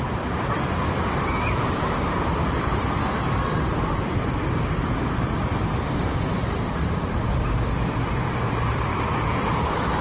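Steady traffic noise of cars driving past on a city street.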